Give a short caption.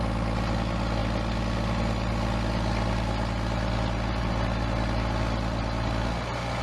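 Caterpillar 3126 7.2 L six-cylinder turbo diesel truck engine idling steadily.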